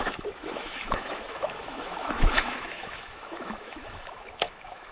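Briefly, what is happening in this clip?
A person in waders wading out through a shallow river, water sloshing and splashing around the legs stride after stride.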